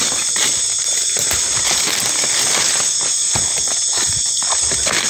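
Footsteps pushing through dry leaf litter and undergrowth, with irregular crackles of leaves and twigs and one sharper snap about five seconds in, over a steady high night insect chorus.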